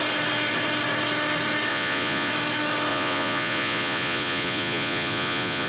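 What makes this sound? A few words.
bandsaw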